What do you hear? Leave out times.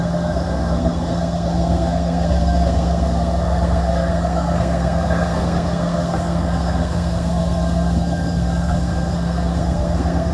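Diesel freight locomotive engines running steadily at a constant pitch, a low unchanging drone.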